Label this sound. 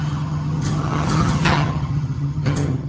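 sheet metal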